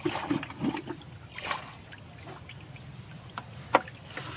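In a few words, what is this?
water splashing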